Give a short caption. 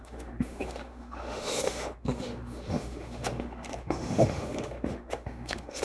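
Close-miked eating noises: chewing and mouth clicks, mixed with fingertips scraping and tapping on a wooden plate while picking up loose rice grains.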